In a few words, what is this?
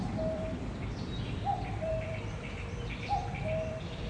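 cuckoo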